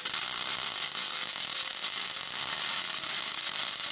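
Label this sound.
MIG welder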